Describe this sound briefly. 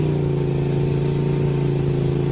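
Gator-Tail mud motor's air-cooled engine pushing a jon boat through shallow mud and water.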